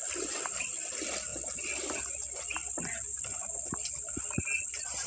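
Steady high-pitched insect chorus, with scattered light knocks and one sharper knock about four and a half seconds in.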